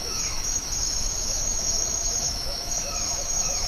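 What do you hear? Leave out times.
A steady, high-pitched chorus of crickets trilling without a break, with short bird chirps repeating at intervals throughout.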